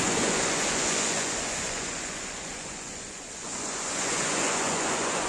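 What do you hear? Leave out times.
Small sea waves breaking and washing up a pebble beach.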